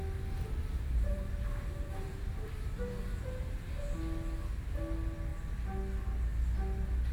碧湖公園, Taipei City - at night
The park at night, Piano sound, Environmental sounds
Binaural recordings
Taipei City, Taiwan, 19 March 2014